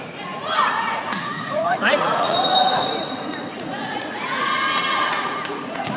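Volleyball rally: a sharp smack of the ball about one and a half seconds in, players and spectators shouting, and a short steady blast of a referee's whistle about two and a half seconds in.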